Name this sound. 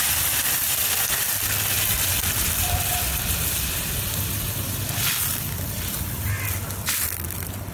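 sizzling water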